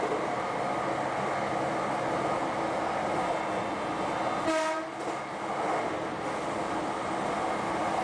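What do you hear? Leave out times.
JR Kyushu 813 series electric train running at speed, heard from just behind the driver's cab: a steady rumble of wheels on rail and motor noise with a held tone.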